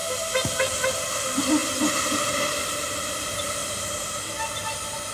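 A steady hiss like escaping steam, with a few soft plinks of water about half a second in, over faint ringing tones that linger in the very long reverberation of an underground water cistern.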